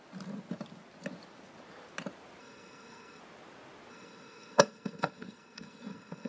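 Small plastic toy monster truck being handled and turned in the fingers: a few soft clicks and light knocks, with one sharper click a little past halfway followed by a couple more.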